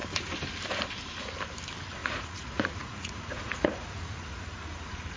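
A hand squishing and stirring thick, wet gram-flour bajji batter in a plastic bowl: irregular soft squelches with a few sharper clicks.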